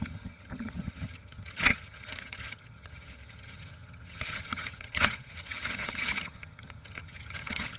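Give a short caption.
Motorboat pounding through rough sea: a steady engine hum under bursts of rushing spray and wind, with several sharp bangs as the hull slams into the waves.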